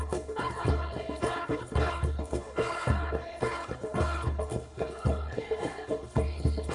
Amsterdam, Netherlands - Extinction Rebellion 2
some more chanting!
Noord-Holland, Nederland, 7 October 2019